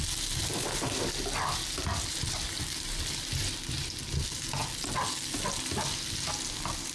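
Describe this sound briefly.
Diced onion sizzling in oil in a frying pan, stirred with a spatula that scrapes and taps against the pan.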